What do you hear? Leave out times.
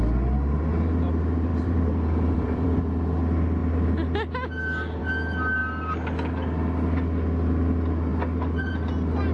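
Mini excavator's diesel engine running steadily.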